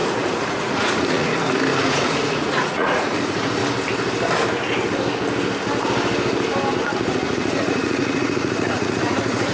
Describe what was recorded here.
gong wat sangwet witsayaram bangkok